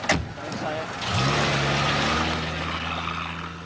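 A sharp knock like a car door shutting, then the taxi's engine starts: its pitch rises and settles into a steady run that slowly fades, as of the car pulling away.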